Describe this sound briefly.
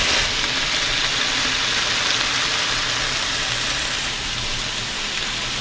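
Bacon strips frying in a skillet, a steady, even sizzle.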